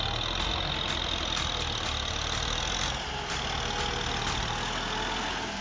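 Kubota M6040 tractor's four-cylinder diesel engine running steadily under load as its front blade pushes wet soil and mud.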